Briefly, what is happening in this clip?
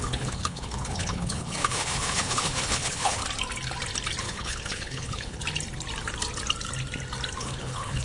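Water sprinkled over burnt circuit-board pieces in a cloth filter, trickling and dripping through.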